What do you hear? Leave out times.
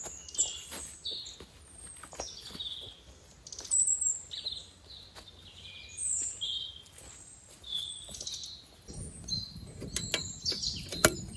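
Songbirds chirping and whistling in woodland, with light rustles and clicks of footsteps and branches on leaf litter.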